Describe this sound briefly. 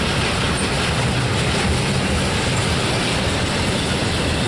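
Double-stack intermodal freight train's loaded well cars rolling past: a steady rumble of steel wheels on the rails.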